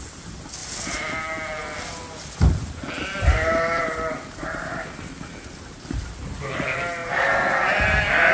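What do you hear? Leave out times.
Dorset sheep and lambs bleating over and over at a hay feeder, many short calls overlapping throughout, with a few dull low knocks in between.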